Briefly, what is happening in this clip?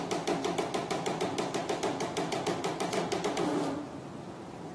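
Fax machine printing.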